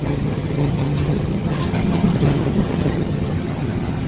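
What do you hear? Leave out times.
Jakarta KRL commuter electric train heard from inside the carriage.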